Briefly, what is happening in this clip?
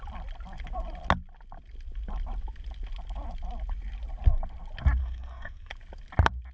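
Muffled underwater sound picked up by a camera in a waterproof housing: a constant low rumble of moving water, with irregular muffled bursts and a few sharp knocks against the housing.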